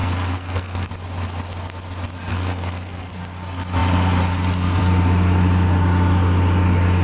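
Steady low hum of an engine running, which becomes louder and steadier about halfway through.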